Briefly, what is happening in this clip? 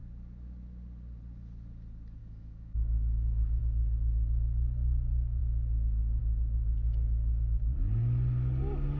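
McLaren 600LT Spyder's twin-turbo V8 heard from inside the car.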